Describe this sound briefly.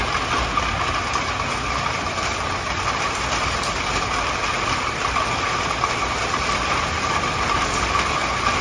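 Steady rain falling on a backyard pool and patio, slowly getting louder, over a faint steady low hum.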